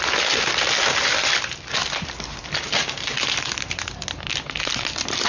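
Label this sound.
packaging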